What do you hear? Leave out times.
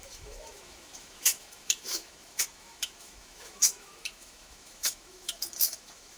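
Eating sounds: irregular short, sharp sucking, smacking and clicking noises, about fifteen in all, as cooked freshwater snails are sucked out of their shells and picked from a steel plate.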